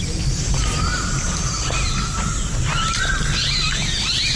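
Birds calling over a low steady background rumble: a thin held whistle about a second in, then a cluster of short, higher chirps and whistles from about three seconds in.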